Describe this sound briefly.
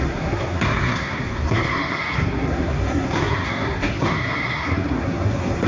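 Pneumatic sealing and cutting machine running.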